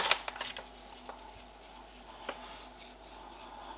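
Salt grinder cranked over balls of raw minced beef: a short crackling, grinding burst at the start, then faint with a couple of small ticks.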